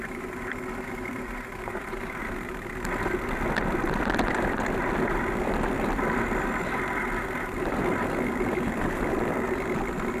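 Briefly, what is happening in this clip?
Bicycle ridden along a dirt trail: steady rushing wind and tyre noise, with sharp knocks and rattles from the bike over bumps.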